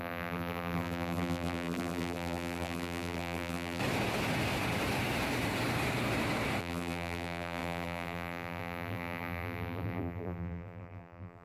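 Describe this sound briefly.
Tohoku Shinkansen train (coupled Tsubasa and Yamabiko set) passing through the station at speed.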